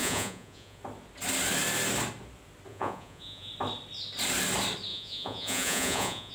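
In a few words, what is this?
sewing machine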